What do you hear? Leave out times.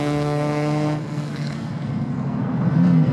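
Historic Grand Prix racing cars running past one after another, their engines climbing in pitch as they accelerate and dropping back at each gear change.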